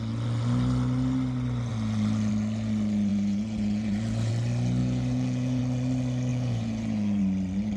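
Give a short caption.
Lamborghini Aventador's V12 running at a low, steady idle as the car rolls slowly.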